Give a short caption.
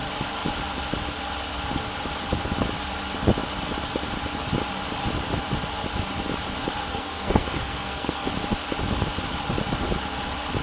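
Steady fan hum with a few fixed whining tones, and irregular soft low knocks scattered throughout.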